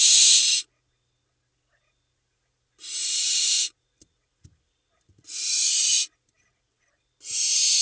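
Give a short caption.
Barn owl nestlings giving hissing, screechy calls.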